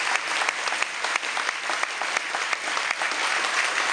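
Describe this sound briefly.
Large audience applauding: steady, dense clapping of many hands.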